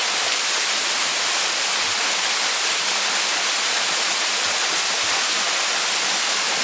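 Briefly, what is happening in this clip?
Waterfall water splashing down onto rocks: a steady, even rushing hiss.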